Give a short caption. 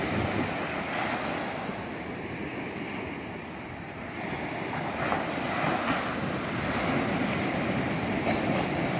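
Ocean surf breaking on the beach and washing up the sand, a steady rush that swells and eases as each wave comes in.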